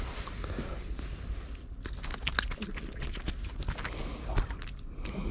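Hands handling an inchiku jig and the small fish just caught on it: a run of light clicks and rustles, densest in the second half, over a low rumble of wind and water.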